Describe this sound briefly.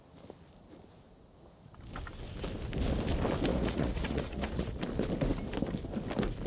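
Setting up a vehicle-mounted roll-out canvas awning: scattered sharp clicks and knocks from its poles and fittings, with footsteps.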